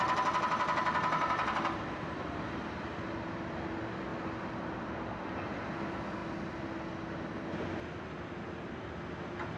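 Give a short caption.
Hydraulic breaker on a Caterpillar 420E backhoe loader hammering pavement with a loud, fast, steady rattle.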